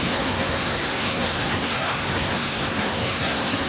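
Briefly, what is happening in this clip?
Floodwater rushing steadily over the ground, a constant hiss of flowing water.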